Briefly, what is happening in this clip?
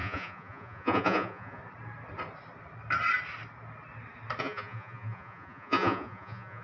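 A metal utensil clattering and scraping against a flat iron tawa as rotis are turned on it.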